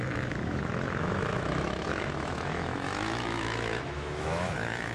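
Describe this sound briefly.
Motocross bikes of the 250–450 cc class racing on a dirt track, their engines revving up and down as riders accelerate, climb and shift.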